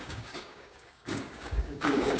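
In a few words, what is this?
footsteps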